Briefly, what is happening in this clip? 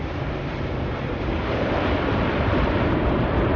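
Airbus A350 airliner's Rolls-Royce Trent XWB jet engines during the landing rollout.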